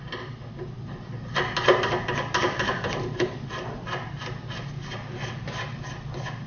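Small metal clicks and scraping of a nut being threaded and snugged by hand onto the end of a mill's X-axis ball screw, busiest about one and a half to three and a half seconds in and lighter ticking after. A low steady hum runs underneath.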